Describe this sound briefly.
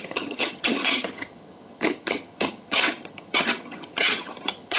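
3D-printed PLA labyrinth gift box being worked: the blue lid's inner dimple clicks and scrapes along the maze grooves of the grey base as the lid is twisted and pushed. It makes a quick, irregular series of plastic clicks.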